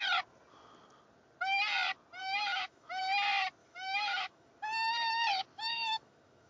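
A series of seven shrill, drawn-out whining animal calls, each about half a second long with short gaps between, the pitch rising and falling slightly within each call.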